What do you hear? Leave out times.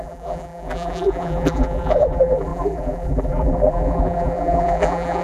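A car engine revving hard under load as the car is driven through deep mud.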